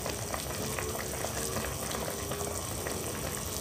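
Duck braising in coconut water in a pan, simmering on low heat with a faint, steady bubbling.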